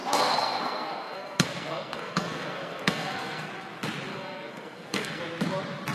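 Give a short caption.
A basketball bouncing on a wooden gym floor during play, with many short sharp hits scattered through, under indistinct voices of players calling out.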